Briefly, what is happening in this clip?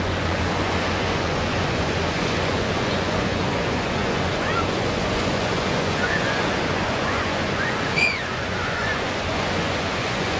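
Pitts aerobatic biplane's engine droning in the distance.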